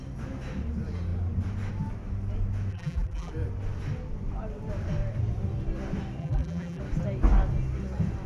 Kalkan, Turkey - 915g walking around main streets
Binaural recording of walk through main streets of Kalkan.
Binaural recording made with DPA 4560 on a Tascam DR 100 MK III.
21 September 2022, 15:00